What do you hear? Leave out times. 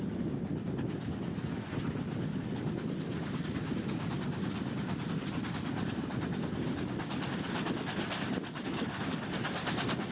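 NSW 36-class steam locomotive 3642 running with a rapid, steady exhaust beat, heard from a car pacing alongside, mixed with the car's own road noise.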